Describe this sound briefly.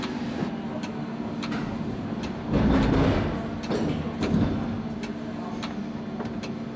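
Diatonic button accordion playing an instrumental passage.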